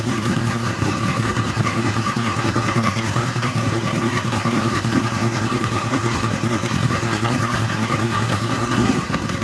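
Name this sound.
motorcycle engine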